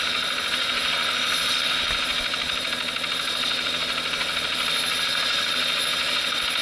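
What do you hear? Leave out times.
Small two-bladed helicopter running on the ground with its main rotor turning: a steady engine whine over a rapid, even beat of the blades.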